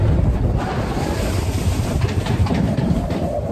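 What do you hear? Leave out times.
Matterhorn Bobsleds roller coaster sled running fast along its tubular steel track: a loud, continuous rumble and rattle of the wheels, with a wavering whine underneath.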